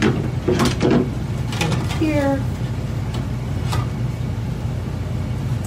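Cotton fabric being folded and handled on a cutting mat, with a few light knocks and taps. A short falling vocal hum comes about one and a half seconds in.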